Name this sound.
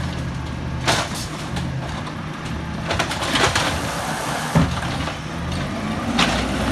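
garbage truck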